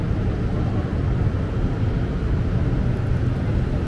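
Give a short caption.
Busy city street ambience at night.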